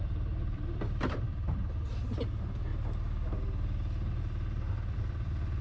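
Fishing boat's engine running with a steady low hum. Short knocks come about a second in and again near the middle.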